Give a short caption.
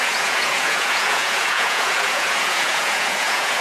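Steady hiss.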